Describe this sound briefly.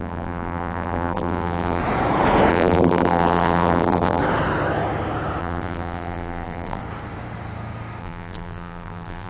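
A road vehicle driving past.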